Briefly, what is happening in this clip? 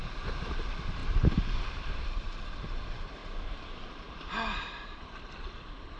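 Whitewater rushing and foaming past a paddleboard as it rides a broken wave in to shore, with wind buffeting the microphone.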